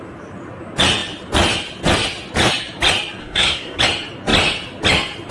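Loud, sharp animal calls repeated evenly about twice a second, starting about half a second in.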